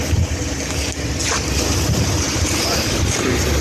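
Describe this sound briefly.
Low rumble of wind buffeting a handheld phone's microphone, mixed with car engines and traffic around a parking lot, with scattered clicks and faint voices now and then.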